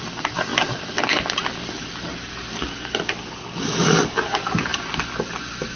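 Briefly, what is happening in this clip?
Cola poured from a glass bottle over ice in a glass: faint liquid sounds with scattered small clicks.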